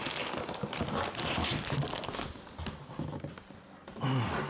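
Packaging being handled: scattered soft crinkles of plastic wrap and scrapes of cardboard and foam as a heavy radio transceiver is lifted out of its box.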